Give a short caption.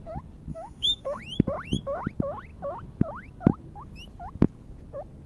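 Guinea pig pup squeaking loudly over and over.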